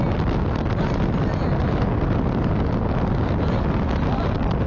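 Wind buffeting the microphone of a camera on a moving motorcycle, a steady low rumble mixed with the bike's running and road noise.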